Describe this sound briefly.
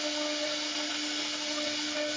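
CNC router spindle whining at a steady high pitch as a profile cutter carves a beaded moulding into a wooden panel, with the hiss of the bit cutting wood. The level swells and eases as the cutter moves along the curve.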